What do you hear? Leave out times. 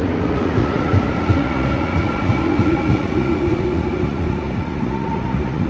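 An electric subway train pulls away from the platform, its IGBT traction inverter whining in tones that rise in pitch as it speeds up, in two rising runs.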